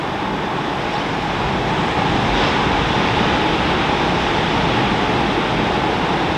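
Ocean surf breaking on a beach: a steady wash of waves that swells slightly about one and a half seconds in.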